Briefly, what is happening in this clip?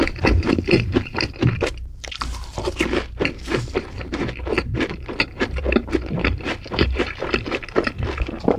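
Close-miked chewing with many short, sharp crunches.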